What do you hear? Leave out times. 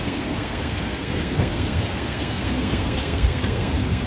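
Heavy rain falling steadily in a thunderstorm, with a low, uneven rumble underneath.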